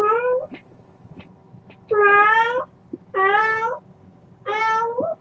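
A kitten meowing four times, each meow rising in pitch, the second one the longest and loudest.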